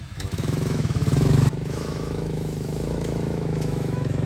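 Small motorcycle engine revving, climbing to a peak about one and a half seconds in, then dropping back to steady running.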